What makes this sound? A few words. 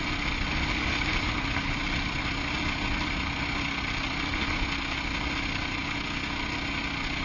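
motorcycle engine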